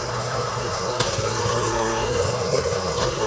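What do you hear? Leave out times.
Compressed air hissing through an air-gun nozzle into a rubber golf grip as it is slid onto the club shaft, over a steady hum.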